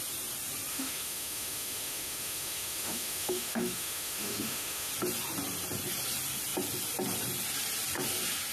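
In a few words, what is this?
spatula in pan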